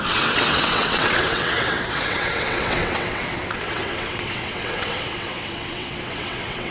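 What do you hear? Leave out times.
A small F1 ground fountain, Weco's Red Green Fontaine, lit by its fuse. First comes a quieter, steady fuse hiss.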